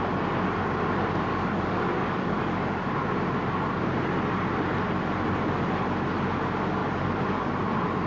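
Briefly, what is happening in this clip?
Barge engine running with a steady drone.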